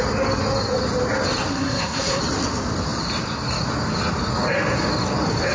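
Insects trilling steadily in the background, a thin high continuous sound over a low outdoor rumble.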